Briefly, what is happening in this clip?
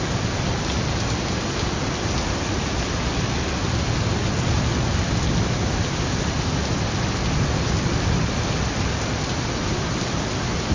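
Steady hiss like rain.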